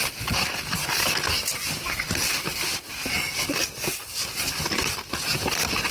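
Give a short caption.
Cardboard and clear plastic doll packaging crinkling and crackling as hands untwist wire twist ties and pull the dolls free of the box insert: irregular clicks and rustles.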